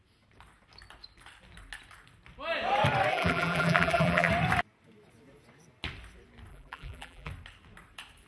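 Table tennis rally: the ball clicking off bats and table in quick irregular strikes, then a loud crowd shout and cheer at the end of the point that cuts off abruptly about four and a half seconds in. A second rally of ball clicks follows, and another loud crowd shout starts near the end.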